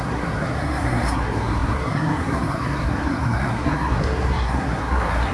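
Steady low background rumble with no distinct events, and a few faint high ticks above it.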